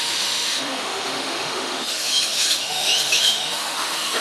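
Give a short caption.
Factory machining noise across several cuts: a steady hiss.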